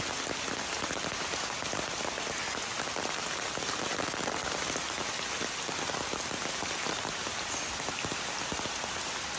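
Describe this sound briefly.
Steady rain falling, with many sharp individual drop hits on an umbrella held overhead.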